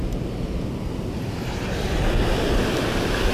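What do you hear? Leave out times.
Ocean surf breaking and washing up a sandy beach, swelling and fading, with wind rumbling on the microphone.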